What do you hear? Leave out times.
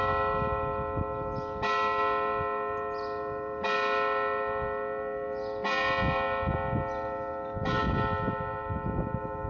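Church bell tolling.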